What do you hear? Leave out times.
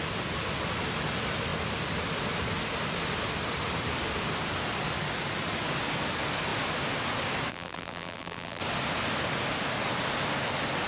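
Whitewater river rapids rushing, a loud, steady roar of water.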